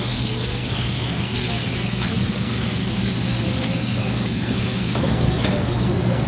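Meat sizzling on a hot commercial flat-top griddle and charbroiler: a steady hiss over a constant low mechanical hum.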